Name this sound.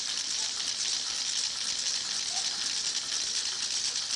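applause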